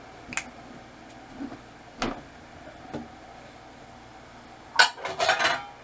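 Kitchenware being moved around: a few separate clinks and knocks of dishes and pans, then a burst of clattering about five seconds in.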